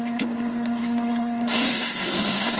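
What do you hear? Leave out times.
Electric orbital polisher with a foam pad buffing a painted metal cowl panel, its motor whining steadily.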